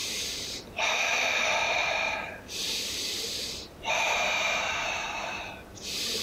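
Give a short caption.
A man breathing audibly and steadily in and out, paced to slow Pilates leg lifts.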